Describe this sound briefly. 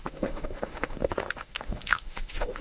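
Close-miked chewing and crunching of chocolate desserts, with many quick, irregular crisp cracks and soft mouth sounds.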